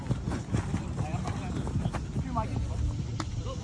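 Quick, irregular footfalls and scuffs of players running on artificial turf, over a steady low wind rumble on the microphone.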